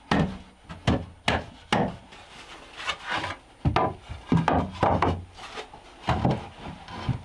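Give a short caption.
Cedar boards knocking and clattering against a wooden shelf frame as slats are laid and shifted into place, with wood rubbing on wood.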